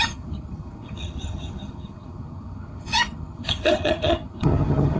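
Domestic cat meowing: one short meow at the start, another about three seconds in, then a quick run of four short, loud meows. Near the end a steady rushing noise takes over.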